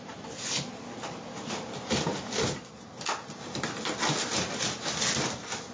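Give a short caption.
Drywall being cut open and broken out of a wall by hand.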